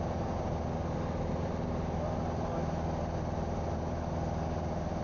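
Light single-engine airplane's piston engine and propeller droning steadily in level cruise flight.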